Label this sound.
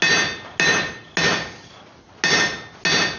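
hammer and anvil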